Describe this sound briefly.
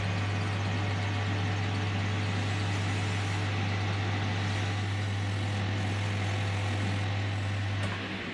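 Metal lathe running, spinning a winch-motor armature while a Scotch-Brite pad is held against the commutator to clean off burn marks.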